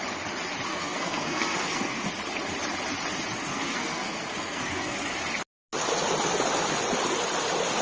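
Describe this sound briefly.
Shallow mountain stream running over rocks, a steady rushing and gurgling of water.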